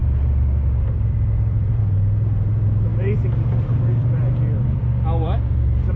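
Honda Talon side-by-side's parallel-twin engine running at a steady low drone while the machine drives along a muddy trail.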